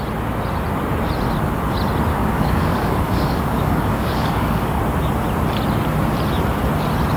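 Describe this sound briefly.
GE ES44C4 diesel locomotive approaching.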